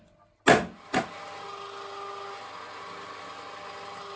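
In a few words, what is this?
hammer, rolling mill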